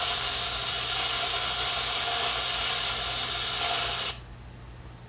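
Electric welding arc on steel, hissing and crackling steadily, then cutting off suddenly about four seconds in as the weld stops.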